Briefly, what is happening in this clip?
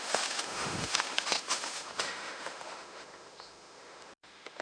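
Footsteps on dry leaves and twigs.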